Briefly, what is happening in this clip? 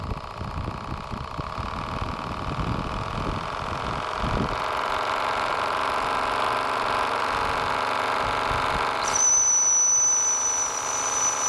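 Q series V-twin model steam engine running steadily.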